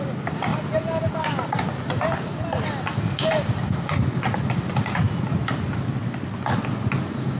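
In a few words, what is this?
hockey stick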